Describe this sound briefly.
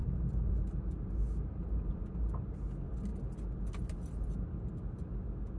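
Car cabin noise while driving: a steady low rumble of road and engine, with a few faint light clicks and rattles.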